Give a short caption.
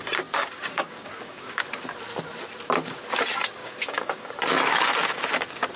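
Handling noises as a long aluminium straightedge and small metal tools are set down on a leather hide lying on a wooden work table: scattered sharp taps and clicks.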